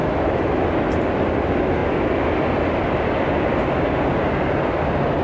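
Boeing 787-10 Dreamliner's jet engines at low taxi power, a steady, even rushing hum as the airliner rolls along the taxiway.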